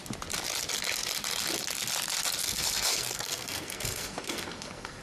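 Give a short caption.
Paper crinkling and rustling.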